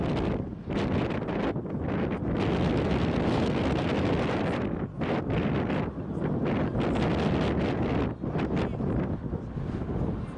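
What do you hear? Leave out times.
Wind buffeting the camera's microphone: a loud, continuous rushing rumble with a few brief lulls.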